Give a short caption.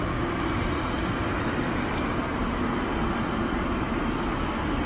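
Steady, even cabin noise of a Boeing 787 airliner heard inside its overhead crew rest compartment: the drone of airflow and engines.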